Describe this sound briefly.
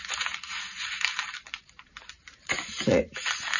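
Diamond painting drills, tiny resin beads, rustling and rattling as a scoop stirs them in a plastic sorting tray and they are poured into a small bottle, in two spells of soft granular hiss.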